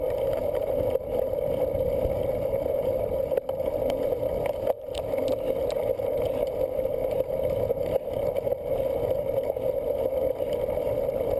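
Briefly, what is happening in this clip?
Steady rushing noise of a bicycle ridden in a cyclocross race, wind and tyres on the course, with a few brief clicks.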